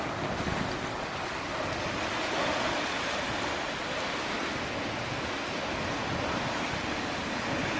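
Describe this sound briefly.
Small surf washing up the sand at the water's edge, a steady rushing hiss, with wind buffeting the microphone.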